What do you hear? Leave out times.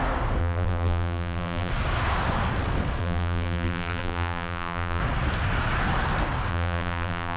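Wind rumbling steadily on the microphone.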